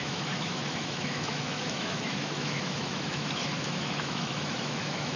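Steady rain falling on floodwater, with a few sharp ticks of single drops.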